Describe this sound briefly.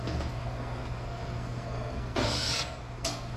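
Cordless Milwaukee impact driver run in three short bursts, driving screws, with metallic clicks and clatter between them, over a steady low hum.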